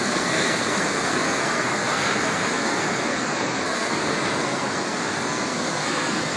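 Lake Erie waves breaking on a sandy beach: a steady, even rush of surf, with wind.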